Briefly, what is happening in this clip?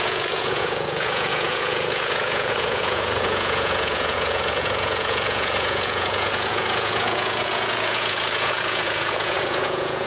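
Bruks 1006 ST truck-mounted wood chipper running on its separate 720 hp engine, chipping forest slash.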